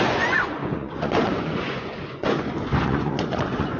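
New Year's Eve firecrackers and fireworks going off all around: sharp bangs about a second in and again halfway through, a few smaller cracks near the end, over a steady crackle and rumble of more distant explosions.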